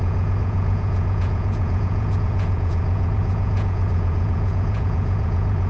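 LMTV truck's six-cylinder diesel engine idling steadily, with faint light ticks over it and a short sharp noise near the end.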